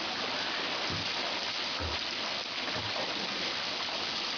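Water splashing steadily in a stone bathing pool as swimmers move and kick through it, a continuous wash of small splashes.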